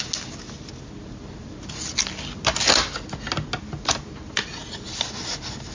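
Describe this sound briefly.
Hard plastic PSA graded-card slabs clicking and clacking against each other as they are handled and stacked: a scatter of light taps.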